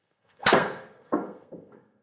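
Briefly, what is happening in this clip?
Honma XP-1 driver striking a golf ball on a full swing.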